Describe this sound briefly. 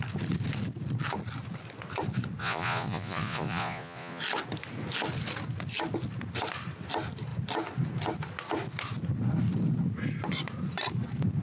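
Kitchen knife slicing green peppers into thin strips on a wooden cutting board.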